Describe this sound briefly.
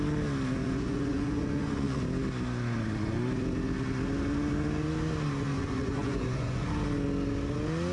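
Arctic Cat two-stroke snowmobile engine running on the move under changing throttle, its pitch rising and falling over and over.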